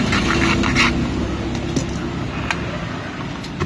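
Small clicks and scrapes from working at the edge of a phone's mid-frame with fingers and a metal pick. A quick run of clicks comes in the first second, then a few single sharp clicks, the sharpest near the middle.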